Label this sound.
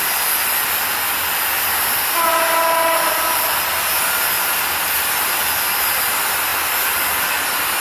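train horn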